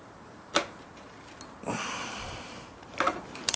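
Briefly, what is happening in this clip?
Ratchet wrench and socket clicking in short, scattered runs as a motorcycle front-fork cap is screwed down and tightened.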